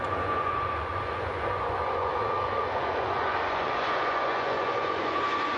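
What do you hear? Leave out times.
Jet airliner passing close by.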